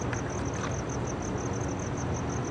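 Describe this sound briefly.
A cricket chirping steadily in fast, evenly spaced pulses, over a low steady rumble.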